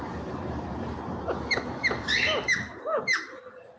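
Indian ringneck parakeet giving a quick run of about six short, high squeaky chirps, each falling in pitch, starting about halfway in.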